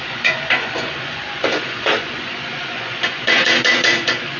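Spatula knocking and scraping against a metal wok while stirring corned beef and potatoes: a few single clanks, then a quick run of about five about three and a half seconds in.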